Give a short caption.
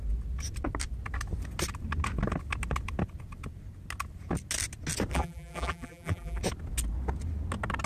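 Screwdriver work on a steel computer power supply case: scattered small metallic clicks and taps as screws are undone, and the loosened screws are handled and set down.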